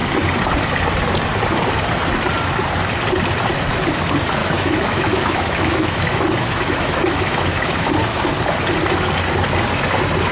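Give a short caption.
Steady outdoor rushing noise.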